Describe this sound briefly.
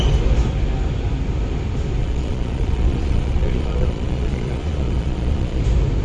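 Steady rumble of an MTR Island Line Q-Train (CRRC Qingdao Sifang) running on the rails, heard from inside the carriage.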